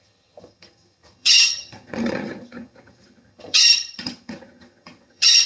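Three short, shrill parrot squawks, evenly spaced about two seconds apart. Between them come softer knocks and crinkles of an empty plastic bottle being pushed across a hard floor.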